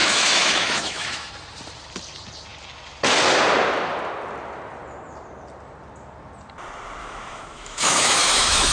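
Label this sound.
firecracker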